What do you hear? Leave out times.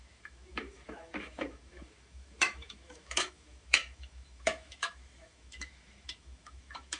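Plastic toy dishes, cups and pot lids clicking and clacking as they are picked up and set down, in irregular single knocks.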